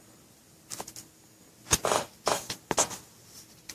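Light handling noise: a handful of short, faint knocks and clicks as iPads are moved and laid side by side on a wooden table.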